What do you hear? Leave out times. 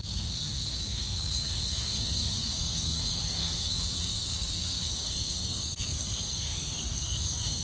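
Woodland ambience: a steady high-pitched drone of insects.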